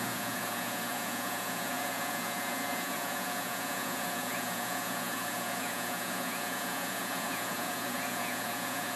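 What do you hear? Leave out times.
The Tormach PCNC 770 mill's spindle runs steadily with a low hum.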